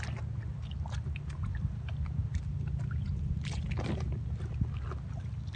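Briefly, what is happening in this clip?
Footsteps wading through ankle-deep seawater over rock and coral rubble: irregular splashing steps and sloshes, with a steady low rumble underneath.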